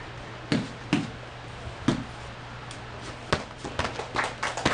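Slaps and thuds of padded sparring gloves and kicks landing on sparring gear: single sharp hits roughly a second apart, then a quicker flurry of hits near the end.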